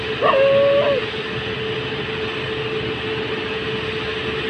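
Steady hum with a constant mid-pitched tone from the standing WAP7 electric locomotive. About half a second in, a dog gives one drawn-out whine, rising at its start and end.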